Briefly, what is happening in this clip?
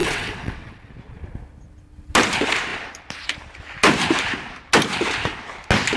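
AR-15 rifle fired in slow, unevenly spaced single shots.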